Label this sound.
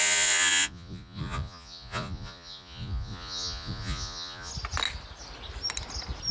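angle grinder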